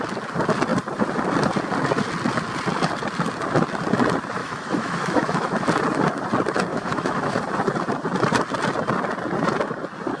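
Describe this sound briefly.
Strong wind buffeting the microphone: a rough, fluttering rumble that never lets up.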